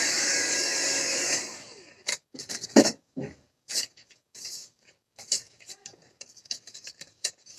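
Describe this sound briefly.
Coil-winding machine running steadily as it winds wire onto an output-transformer bobbin.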